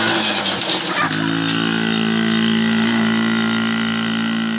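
A small mini dirt bike engine revs up with a rising pitch, with a few sharp clicks about a second in. It then settles into a steady, even run as the bike rides away, getting a little quieter near the end.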